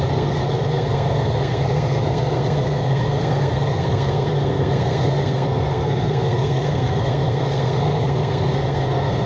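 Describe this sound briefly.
Waste oil burner firing steadily with its blower, heating a pan of water at a rolling boil: a constant, even rush with a steady low hum beneath it.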